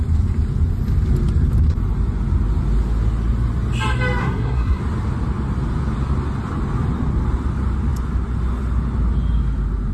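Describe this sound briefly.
Steady deep rumble of road and engine noise inside a moving Hyundai i20 N Line.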